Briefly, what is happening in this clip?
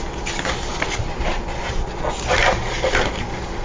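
Pages of a perfect-bound paperback book being turned and flipped by hand: a series of soft paper rustles and brushes.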